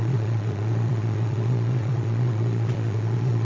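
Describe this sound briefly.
Steady low mechanical hum with an even hiss from a running appliance.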